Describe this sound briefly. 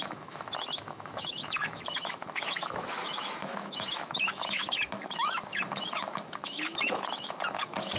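A flock of budgerigars pecking and husking seed in a plastic feed dish: a dense, irregular clatter of small beak clicks and seed rustle, mixed with short budgie chirps.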